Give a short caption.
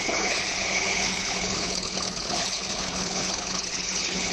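Automatic pipe-drilling machine running: electric-motor drill spindles boring holes through a steel scaffolding pipe, a steady machine hum with a high whine that shifts in pitch and breaks off a few times.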